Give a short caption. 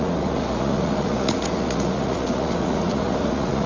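Steady room hum from a fan or air-conditioning unit running.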